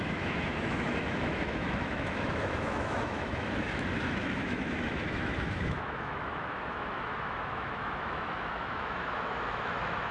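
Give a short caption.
Pair of Class 37 diesel locomotives with English Electric V12 engines running past at close range, their engines and wheels growing loudest as they pass.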